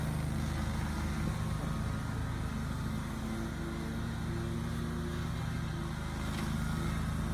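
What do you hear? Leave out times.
2003 Great Dane 52-inch stand-on mower's engine running steadily at working speed with the blades cutting tall grass, under load.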